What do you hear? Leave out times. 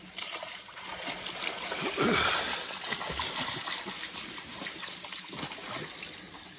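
A dog wading and swimming in a muddy pool: water sloshing and trickling.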